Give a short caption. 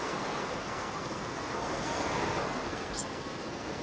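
Small ocean waves breaking and washing up a sandy beach, with wind on the microphone.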